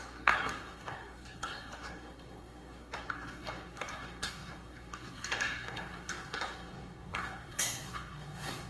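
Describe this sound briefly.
Bicycle tyre being worked around its wheel rim by hand: irregular rubbing and scraping of rubber against the rim, with scattered clicks and a few sharper knocks.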